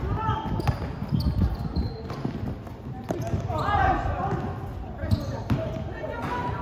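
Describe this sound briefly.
Basketball bouncing repeatedly on a hard court as players dribble.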